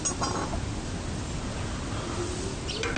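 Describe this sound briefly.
Steel bicycle disc brake rotors clinking and ringing as they are handled.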